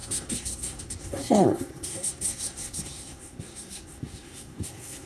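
Highlighter pen scribbling on paper in quick, repeated colouring strokes, busiest in the first half and thinning out toward the end. A brief voice sound from a child about one and a half seconds in.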